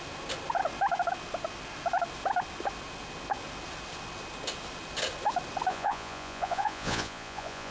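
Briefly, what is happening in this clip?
English crested guinea pig making short, soft calls in little clusters of two to four, with pauses between, while being stroked: contented, happy noises.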